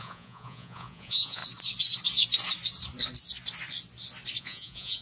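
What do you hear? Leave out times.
Baby long-tailed macaque crying loudly.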